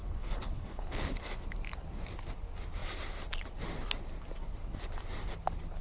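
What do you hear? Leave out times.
Honda CB125R's single-cylinder engine running at low road speed, a steady low hum heard muffled through a cheap lavalier microphone, with scattered clicks and crackle from the mic.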